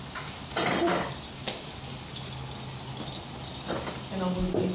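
Meat frying and sizzling over an open wood fire, with a few sharp clicks and knocks, the loudest near the end.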